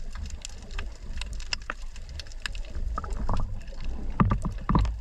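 Underwater reef ambience: scattered sharp crackling clicks over a steady low rumble, with a few louder low gushing surges between about two and a half and four and a half seconds in.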